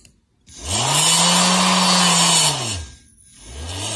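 Small electric motor of a self-balancing cube's reaction wheel whirring as it spins up, holds speed and spins down over about two seconds. A second, shorter and lower spin-up and spin-down follows near the end, as the wheel tips the cube up onto its corner.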